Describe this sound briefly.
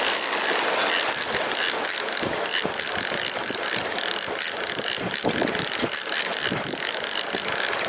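Spinning reel being cranked to retrieve line.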